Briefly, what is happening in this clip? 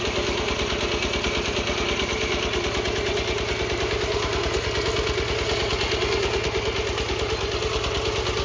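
Kubota two-wheel hand tractor's single-cylinder diesel engine running steadily under load with a rapid, even chugging beat while its tine cuts through the soil.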